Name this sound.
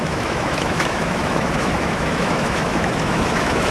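surf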